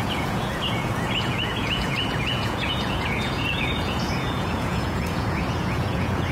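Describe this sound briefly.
Small birds chirping in short repeated runs over a steady background hiss of outdoor ambience.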